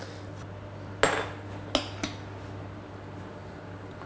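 Kitchen dishes and utensils knocking: one sharp metallic clink with a short ring about a second in, then two lighter knocks about a second later, over a low steady hum.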